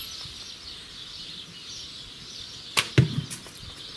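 A traditional bow shot about three seconds in: the sharp snap of the string on release, then a fraction of a second later the arrow's impact at the target, the loudest sound.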